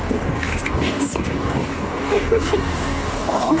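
Steady low hum of an idling vehicle engine, with brief voices and a laugh near the end.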